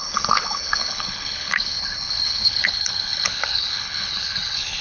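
Small waves lapping and splashing against a camera floating at the water's surface, with several sharp, short splashes and ticks against the housing, the loudest just under two seconds in and twice near the three-second mark. A faint steady high whine runs underneath.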